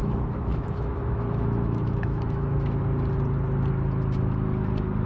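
Boat's outboard motor running steadily, a low even hum with a few faint clicks over it.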